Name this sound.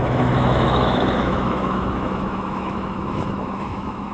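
vehicle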